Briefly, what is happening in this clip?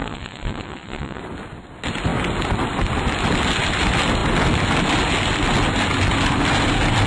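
Strong wind and rain buffeting a tornado probe camera's microphone close to a tornado, heard as a dense rushing noise.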